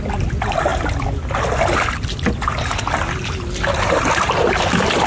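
Water splashing and sloshing in the flooded bottom of a wooden boat as hands move through a pile of freshly caught fish, with irregular small splashes and knocks against the hull, busier near the end.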